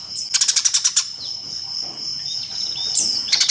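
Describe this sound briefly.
Sparrows chirping.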